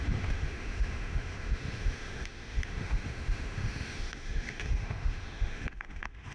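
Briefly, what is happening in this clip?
A person's steady footsteps climbing through snow.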